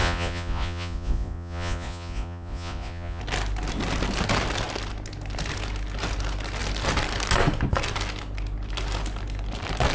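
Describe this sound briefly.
Clear plastic bags holding plastic model-kit runners being handled and crinkled, with light clicks of the plastic parts.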